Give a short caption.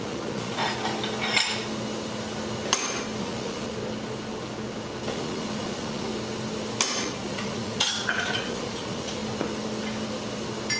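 Hammer striking hot steel held in a vise, each blow with a short metallic ring.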